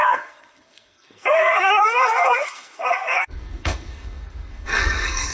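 Flying fox (large fruit bat) giving shrill, wavering squawks in several short bursts. About three and a half seconds in, a single sharp tap follows, with rustling handling noise.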